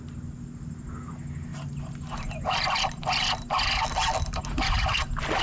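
A hooked snook fighting at the surface. The spinning reel's drag buzzes in a series of short bursts as the fish pulls line, about two and a half seconds in, and the fish splashes in a longer burst near the end.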